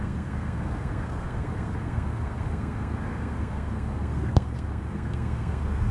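A football kicked off a tee: a single sharp smack of the foot on the ball about four and a half seconds in, over steady wind rumble on the microphone.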